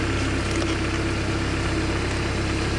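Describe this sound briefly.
Homemade tractor's engine running steadily, powering a homemade hydraulic log splitter.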